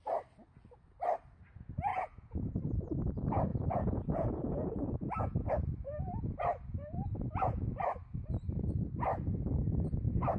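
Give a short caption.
Dachshund barking at a wild boar through a fence.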